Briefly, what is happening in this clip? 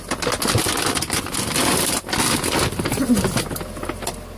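A plastic cat food bag crinkling while sawdust-like horse-bedding cat litter rustles and pours between the bag and a plastic litter pan.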